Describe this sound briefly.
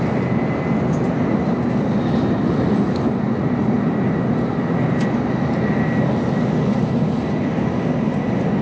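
Steady running noise of a Nozomi Shinkansen bullet train at speed, heard inside the passenger cabin: a dense, even rumble with a faint steady high whine over it.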